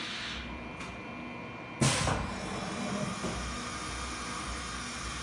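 CNC milling machine's automatic tool change: a steady hiss of the running machine, with a loud sudden burst, like a pneumatic blast or clunk, about two seconds in as the tool is swapped.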